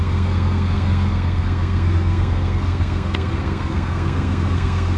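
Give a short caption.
Outboard motor of a small aluminium boat running steadily as it draws near, a constant low drone.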